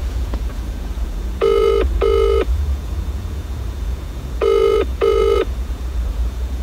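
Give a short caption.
British telephone ringback tone from a phone on loudspeaker.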